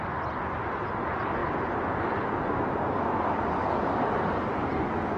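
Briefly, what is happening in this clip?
ALF-class diesel-electric locomotives running light toward the listener. A steady low engine drone.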